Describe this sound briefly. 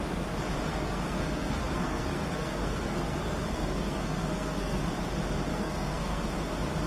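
Steady ambient rumble and hiss of an urban background, unchanging throughout, with a faint steady hum under it; no bird calls stand out.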